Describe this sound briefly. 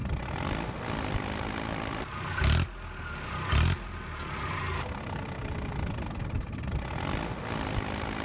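Tractor engine running steadily with a few thumps and some rises in pitch.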